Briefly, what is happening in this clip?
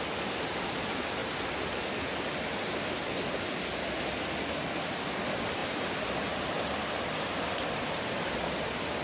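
Waterfall rushing steadily, a continuous even roar of falling water.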